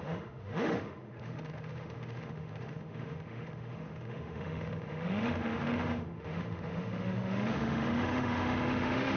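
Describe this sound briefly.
An engine revving up.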